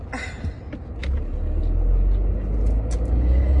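Low car rumble heard from inside the cabin, swelling about a second in and then holding steady, with a few faint clicks.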